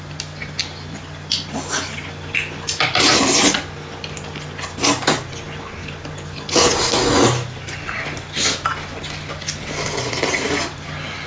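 Utensils tapping and scraping against bowls during a meal, with a few short noisy bursts. A low steady hum runs underneath.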